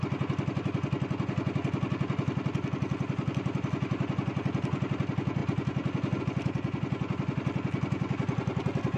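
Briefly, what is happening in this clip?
Small engine of a motorized outrigger fishing boat running steadily at an even speed, a loud unbroken rapid chugging hum.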